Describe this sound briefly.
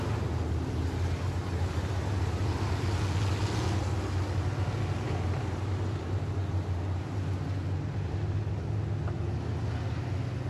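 A pack of oval-track race cars running at speed.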